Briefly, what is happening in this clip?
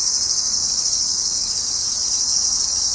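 Cicadas singing in a continuous, high-pitched chorus that holds steady without a break.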